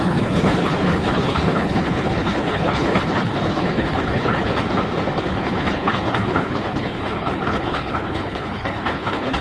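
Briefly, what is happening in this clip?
Steam tank engine and its passenger coaches passing on the line: the rumble and clatter of wheels on the rails.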